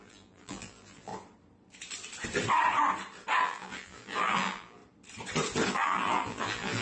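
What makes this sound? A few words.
dog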